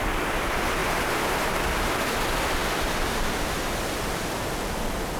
Taitung City, Taiwan - Sound of the waves
At the beach, Sound of the waves, Zoom H6 M/S, Rode NT4
Taitung City, Taitung County, Taiwan